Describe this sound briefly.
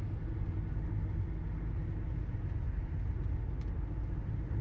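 Steady low rumble of a car driving at highway speed, heard from inside the cabin, with the engine and tyres running on a wet road.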